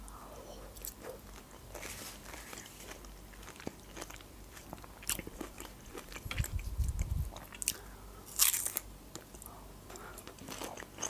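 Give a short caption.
Close-miked eating: crisp crunching bites and wet chewing and mouth sounds.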